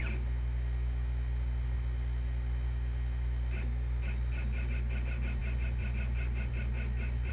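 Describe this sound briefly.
Stepper motor of a DIY laser cutter driving a plastic pinion along a wooden rack.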